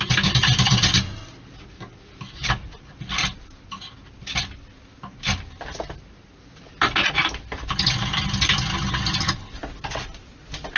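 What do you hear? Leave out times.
Hand plane taking passes along a pine board.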